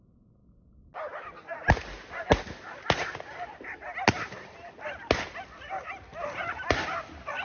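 A pack of hunting dogs barking and yelping over one another as they hold a wild boar at bay, starting about half a second in, with several sharp clicks among the calls.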